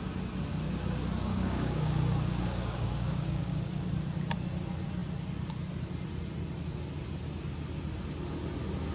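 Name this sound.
insect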